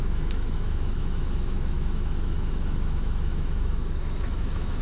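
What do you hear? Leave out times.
Steady low rumble of wind on the microphone.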